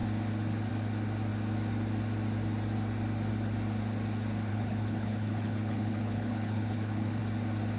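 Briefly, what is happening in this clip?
A steady low electrical hum that holds one unchanging pitch throughout.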